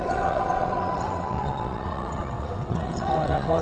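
A basketball bouncing on a hardwood indoor court during live play, echoing in the hall. A long held call sounds over the first couple of seconds, and a few short words come near the end.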